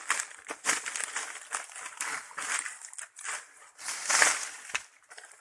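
Footsteps pushing quickly through dry leaf litter and undergrowth, leaves and twigs crunching and brushing past in irregular bursts.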